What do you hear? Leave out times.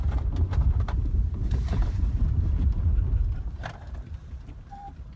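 A Range Rover driving briskly over a rough gravel track, heard from inside the cabin.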